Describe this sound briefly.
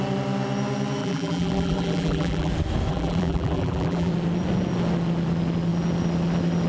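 DJI Phantom 2 quadcopter's four T-Motor MN2214 brushless motors and propellers running in flight, a steady buzzing hum.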